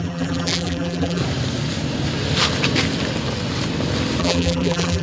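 Toyota 4Runner's V6 engine running low and steady as it crawls up a rocky dirt trail, with several sharp crunches and cracks from the tyres over rock and gravel.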